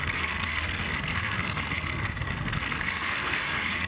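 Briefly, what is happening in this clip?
Freefall airflow rushing over a jumper's helmet-mounted camera: a loud, steady rush of wind noise with a low rumble, unbroken throughout.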